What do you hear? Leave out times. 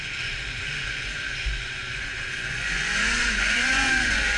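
Polaris SKS 700 snowmobile's two-stroke twin engine running steadily at low speed.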